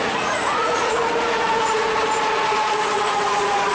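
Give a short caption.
Roller coaster train running along its track with a loud, steady rolling roar.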